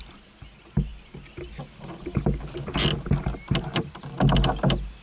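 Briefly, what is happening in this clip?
A hooked fish splashing and thrashing in the water at the side of the kayak as it is brought in, with many sharp knocks on the hull. The splashing comes in two louder spells.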